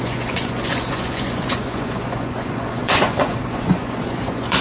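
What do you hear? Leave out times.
Wooden spatula stirring thick chicken curry in a nonstick pot.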